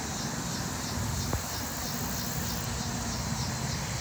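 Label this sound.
insects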